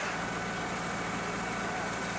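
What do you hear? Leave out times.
Tractor engine running steadily, driving a grain auger as shelled corn pours from a truck into the auger's hopper. A few short scrapes of a scoop shovel working the corn.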